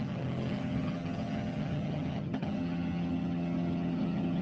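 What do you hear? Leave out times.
Drag-racing car engines running loudly on a quarter-mile strip, the pitch climbing and dropping several times as they rev and change gear.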